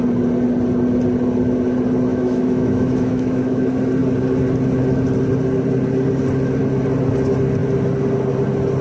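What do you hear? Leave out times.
Cabin noise inside a GAZ-322133 (Luidor-225000) minibus on the move: its UMZ-4216 four-cylinder engine, running on LPG, drones steadily over tyre and road noise.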